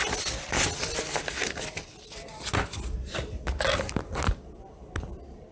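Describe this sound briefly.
Handling noise: rustling and scraping with scattered sharp clicks and knocks.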